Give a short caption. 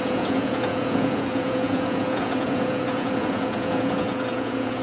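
Metal lathe.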